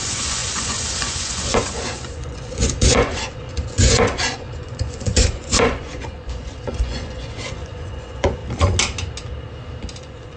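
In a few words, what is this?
knife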